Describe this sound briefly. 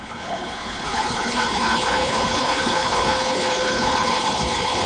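Neato D6 robot vacuum starting up.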